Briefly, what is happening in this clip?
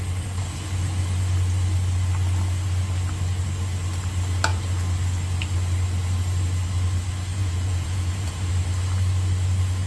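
A steady low hum, with a pot of apple soup at a rolling boil on the stove.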